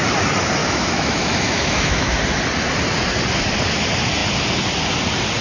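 Waterfalls pouring into a lake: a steady, even rush of falling water.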